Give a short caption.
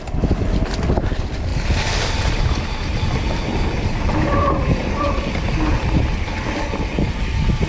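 Mountain bike riding over rough trail: a steady rumble and rattle from the bike, with wind rushing over the microphone and scattered knocks from the terrain.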